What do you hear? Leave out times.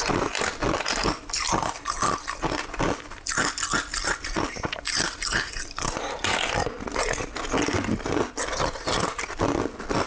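Hard clear ice being bitten and chewed close to a clip-on microphone.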